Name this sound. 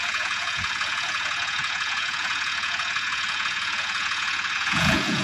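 tractor engine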